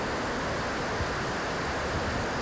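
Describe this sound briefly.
Steady, even rushing noise of the Swiwin SW60 turbine-powered RC jet in flight, turbine and airflow blended with no distinct whine.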